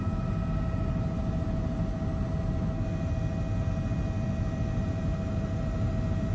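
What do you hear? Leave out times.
Helicopter in flight heard from inside the cabin: a steady low rotor and engine drone with a few constant whining tones over it.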